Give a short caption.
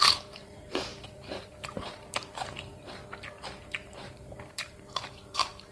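Close-miked eating: a person biting and chewing through crisp food, a quick run of sharp crunches as a fresh green chilli and roti are bitten off and chewed.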